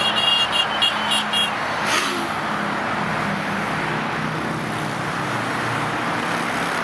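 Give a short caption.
Motorcycle ridden at motorway speed: steady rushing wind and road noise over the mic, with the engine's hum underneath.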